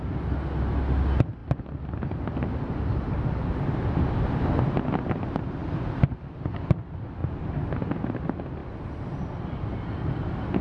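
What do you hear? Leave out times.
A fireworks display over a city.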